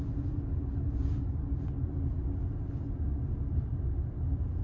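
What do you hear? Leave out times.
Road and engine noise inside the cabin of a car driving slowly, a steady low rumble with a few faint ticks.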